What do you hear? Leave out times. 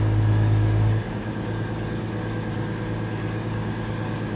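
Truck-mounted hydraulic crane working, its truck engine running steadily to drive the crane's hydraulics, a continuous drone with a low hum and a whine.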